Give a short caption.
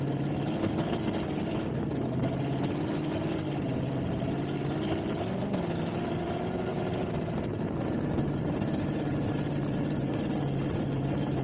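Off-road vehicle's engine running loudly under changing throttle.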